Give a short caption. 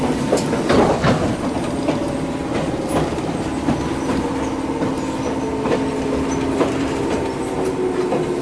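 An ex-Keio Inokashira Line electric train on the Jōmō Electric Railway, heard from inside the car: a steady motor and gear hum with wheel clicks over rail joints, and a whine that falls as the train slows.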